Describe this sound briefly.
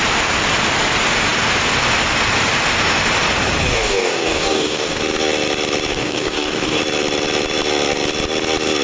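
Stihl MS260 two-stroke chainsaw (50.2 cc) running at full throttle.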